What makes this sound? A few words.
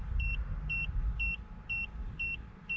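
solar tracker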